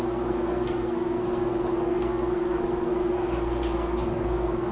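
A steady hum at one pitch fills the room, with a few faint clicks from the laptop keys scattered over it.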